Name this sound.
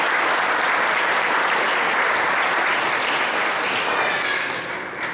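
applause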